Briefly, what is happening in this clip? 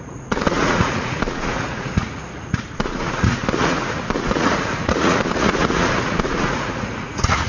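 Dense barrage of aerial firework shells launching and bursting, the reports following one another almost without pause.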